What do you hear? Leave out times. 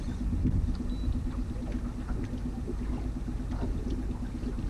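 Boat's outboard motor running steadily at trolling speed, a low rumble with a steady hum, with a few light knocks scattered through.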